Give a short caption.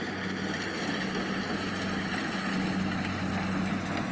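Kubota DC-70 Plus rice combine harvester at work cutting and threshing rice: its diesel engine runs with a steady hum under the whirr of the harvesting mechanism.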